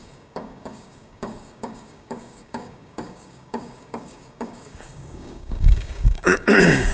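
Stylus tapping and scratching on a pen-input screen as words are handwritten, with short ticks about two or three a second. About five and a half seconds in come a louder burst of low thumps and a rustling whoosh.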